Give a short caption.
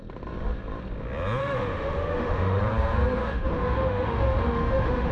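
1974 Maico 440 two-stroke single-cylinder motocross bike at race pace, its pitch rising and falling as the throttle is worked.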